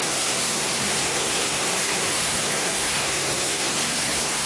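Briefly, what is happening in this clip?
Düden Waterfall pouring into the river below: a loud, unbroken rush of falling water that holds steady throughout.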